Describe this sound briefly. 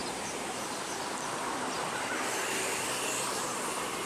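Street traffic on a busy city avenue.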